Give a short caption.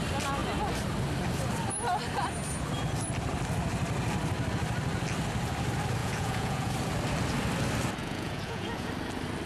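Busy road traffic noise: passing motorcycles, cars and trucks with a steady low rumble, mixed with voices from a crowd walking along the road.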